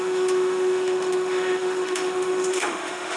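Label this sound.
level crossing alarm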